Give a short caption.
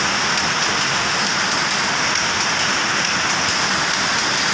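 Dense, steady clatter of many powerlooms running together in a weaving shed, loud and unbroken.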